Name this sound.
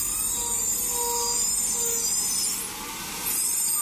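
truck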